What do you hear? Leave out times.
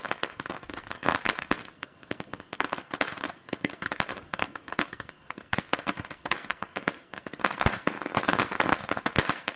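Standard Fireworks 'Magic Whip' spark firework burning with a dense, continuous crackle of sharp pops as it sprays sparks.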